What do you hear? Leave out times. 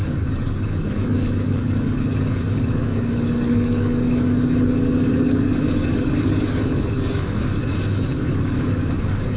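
Ford Mustang GT convertible's V8 engine and exhaust running at a steady cruise, the note rising and falling gently with the throttle.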